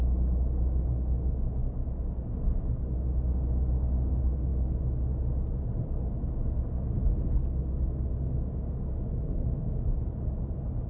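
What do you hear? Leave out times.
Ford Fiesta ST driving along the road.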